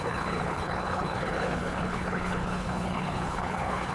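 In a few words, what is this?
light aircraft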